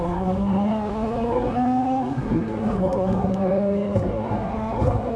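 Car engine accelerating hard, its pitch climbing, dropping at a gear change about two and a half seconds in, then climbing again.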